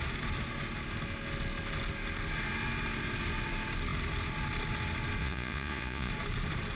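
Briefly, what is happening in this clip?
ATV engine running under way, its pitch rising and falling several times with the throttle, over a steady rush of road noise.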